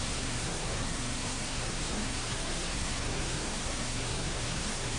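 Steady, even hiss like static, with no change in level and no distinct events.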